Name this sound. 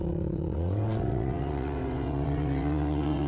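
motorcycle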